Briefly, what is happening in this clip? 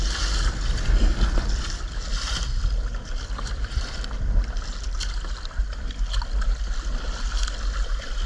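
Water splashing and sloshing against a sea kayak's hull in choppy sea, with wind buffeting the microphone in a steady low rumble.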